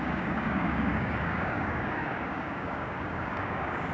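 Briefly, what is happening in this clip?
Distant jet aircraft passing overhead.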